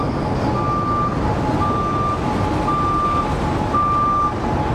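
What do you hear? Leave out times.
Diesel work locomotive's engine running while it tows retired subway cars.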